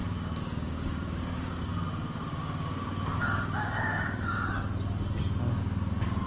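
A rooster crows once, about three seconds in, a call lasting about a second and a half. Under it an engine runs steadily.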